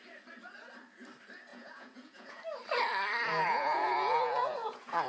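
Pit bull dog making a long, wavering moaning vocalization while playing, starting a little past two and a half seconds in, followed by a shorter one near the end. Before it there are only faint small sounds.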